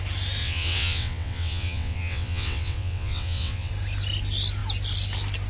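Birds chirping in scattered short calls, over a steady low hum.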